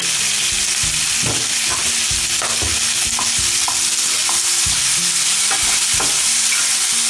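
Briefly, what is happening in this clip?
Chopped onions, bell peppers and green chillies sizzling in hot oil in a kadai.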